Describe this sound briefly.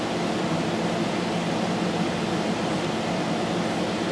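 Steady low hum with a hiss over it, unchanging throughout, with no distinct events.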